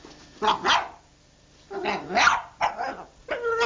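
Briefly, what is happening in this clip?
Dachshund barking.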